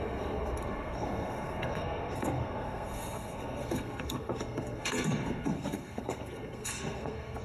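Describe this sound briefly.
Plastic battery tray being fitted into a car's engine bay by hand, with tools handled nearby: scattered knocks and clicks over a low steady hum.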